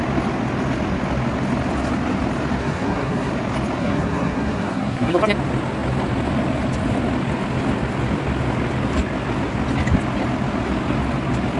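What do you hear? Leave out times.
A steady background hum and hiss.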